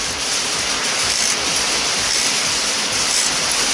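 A steady, even hiss with no taps, knocks or other distinct events.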